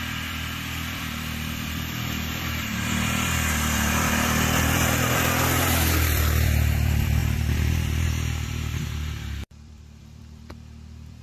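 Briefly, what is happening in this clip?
Kawasaki Brute Force 750 ATV's V-twin engine running as the quad drives past close by, fading as it rides off.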